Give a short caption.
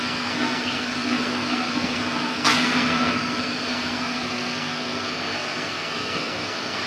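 Steady hum of CNC milling machinery.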